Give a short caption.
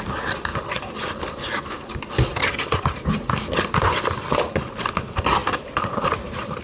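Homemade glue-and-borax slime being stirred and kneaded by hand in a paper bowl: faint, irregular sticky clicks.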